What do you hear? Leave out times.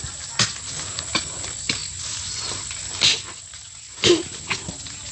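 A long-bladed knife chopping at bamboo shoots at the foot of a bamboo clump.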